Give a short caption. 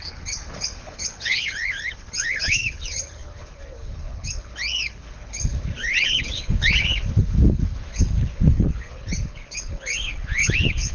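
A flock of cockatiels chattering, with many short, overlapping high chirps throughout and low rumbling bursts underneath.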